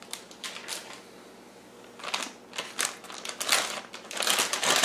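Plastic Ziploc bag being handled and pressed shut: crinkling plastic and quick runs of small clicks from the zipper seal. Scattered at first, denser from about two seconds in.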